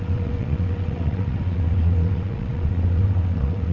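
Steady low hum of a JNR 12-series passenger coach (SuHaFu 12) rolling slowly, heard from inside the cabin, with a faint steady tone above it.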